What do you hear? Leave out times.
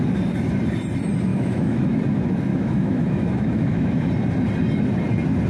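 A long freight train of open gondola wagons running past at speed, its steel wheels giving a steady rolling rumble on the rails.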